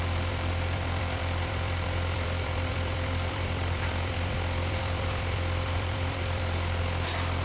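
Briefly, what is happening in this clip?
Steady low electrical hum with a thin steady whine and background hiss.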